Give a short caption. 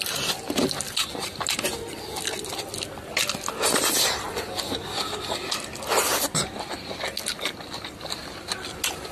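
A man chewing and eating a mouthful of rice and pork fat by hand close to the microphone, with irregular wet smacks and clicks of the mouth and hand.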